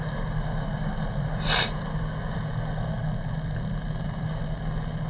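Steady low hum of room or equipment noise during a pause in speech, with one short hiss-like burst about one and a half seconds in.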